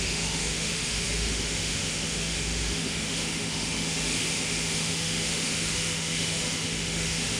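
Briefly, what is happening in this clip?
Sheep-shearing plant and handpiece running steadily: a continuous mechanical hum with a hiss above it and no breaks.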